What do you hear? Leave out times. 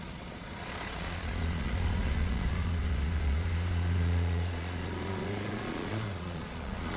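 VAZ-2109 (Lada Samara) four-cylinder petrol engine heard from under the hood while driving.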